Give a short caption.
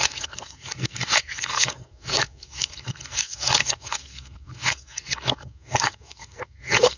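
Clear purple slime being squished and stretched by hand.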